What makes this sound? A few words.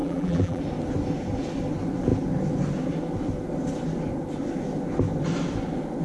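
footsteps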